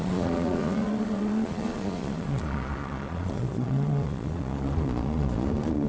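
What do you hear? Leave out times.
Peugeot 106 Rallye's four-cylinder engine at racing speed, heard from inside the cabin.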